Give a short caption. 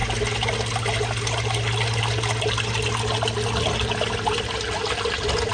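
Water steadily splashing and trickling into a garden fish pond from an inflow, with a steady low hum underneath.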